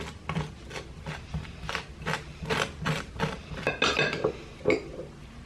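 Knife and fork scraping and mashing avocado onto toast in short strokes, about three a second. A few louder clinks of metal cutlery against the ceramic plate and bowl come about two-thirds of the way through.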